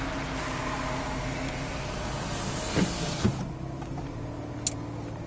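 Electric convertible top of a Porsche 996 Cabriolet whirring as it closes, cutting off about three and a half seconds in with a couple of clunks as it finishes. Under it the car's 3.6-litre flat-six engine idles steadily.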